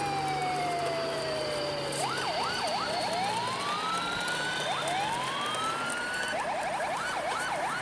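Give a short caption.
Siren wails overlapping one another: long rising and falling sweeps.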